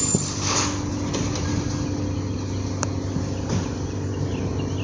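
Diesel engine of a garbage truck running steadily down the street, a low even drone with a few faint clicks.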